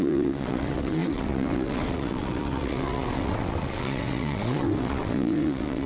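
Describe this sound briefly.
Motocross dirt bike engine revving up and dropping back again and again as it is ridden hard around a dirt track.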